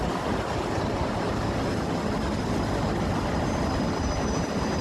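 Steady wash of heavy rain and wind, with gusts rumbling on the phone's microphone and a short low thump near the end.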